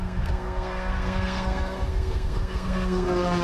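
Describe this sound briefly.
Propeller-driven aerobatic plane's engine droning through its manoeuvres.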